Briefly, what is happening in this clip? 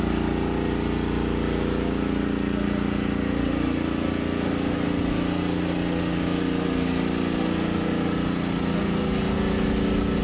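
Predator 6500 portable generator's engine running at a steady pitch.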